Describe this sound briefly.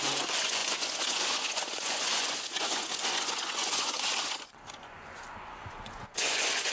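Ice cubes clattering and clinking against each other and against plastic bottles as a hand rummages through a loaded cooler.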